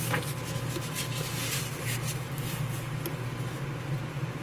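Pages of an old paper booklet being handled and turned, a few soft paper rustles over a steady low hum.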